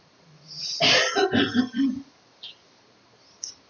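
A man clearing his throat once, about a second in: a rough rasp followed by a few short low sounds, lasting just over a second.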